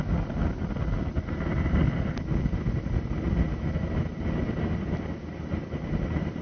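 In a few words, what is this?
radio static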